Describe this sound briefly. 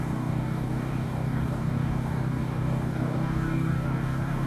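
KTM 690 SMC single-cylinder supermoto engine running under the rider, heard from the bike.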